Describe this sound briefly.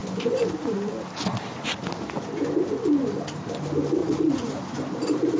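Birmingham roller pigeons cooing.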